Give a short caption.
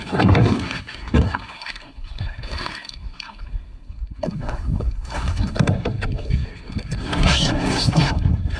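Handling noise in a canoe while a small bass is reeled in and landed.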